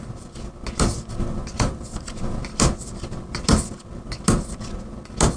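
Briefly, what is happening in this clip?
Magic: The Gathering cards from a freshly opened booster pack being flipped through one at a time, each card giving a short, crisp snap against the stack.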